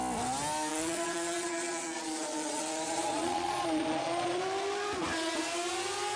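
Motorcycle engine running under way, its pitch rising and falling with the throttle, with brief dips about three and a half and five and a half seconds in.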